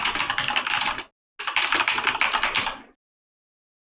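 Typing on a computer keyboard: two quick runs of key clicks with a short pause between them.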